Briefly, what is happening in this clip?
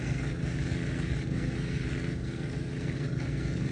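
Steady hum of the pumps feeding a Nelson P150 big gun sprinkler, under the hiss of its water jet from a .87-inch ring nozzle.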